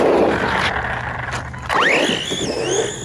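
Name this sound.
RC truck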